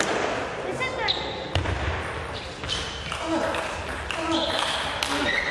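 Table tennis rally: the ball clicking sharply off bats and table in an irregular series, over a background of voices in the hall.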